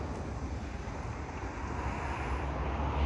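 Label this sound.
truck engine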